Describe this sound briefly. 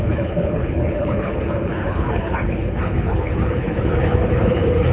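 Tuen Ma line electric train, a Kinki Sharyo–Kawasaki-built multiple unit, running with steady rumble heard from inside the car.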